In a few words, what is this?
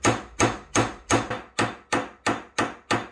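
strikes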